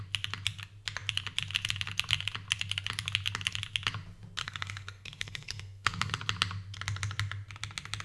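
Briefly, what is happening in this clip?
Continuous typing on a custom PLX mechanical keyboard with lubed, filmed NK Silk Black linear switches (Cherry MX tops), a gasket-mounted POM plate with no foam, and GMK keycaps: a dense, steady stream of keystroke clacks.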